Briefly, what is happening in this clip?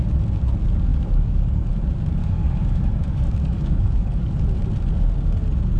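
A car driving on a rain-wet road: a steady low rumble of engine and road noise with a hiss above it, unchanging throughout.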